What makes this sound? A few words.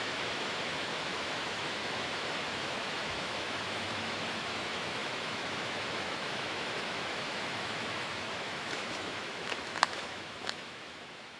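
rustling leaves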